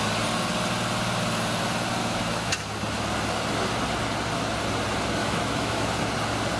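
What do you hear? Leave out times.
Heavy diesel machinery running.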